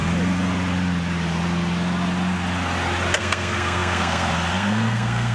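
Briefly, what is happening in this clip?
Lamborghini Aventador's V12 idling with a steady low hum.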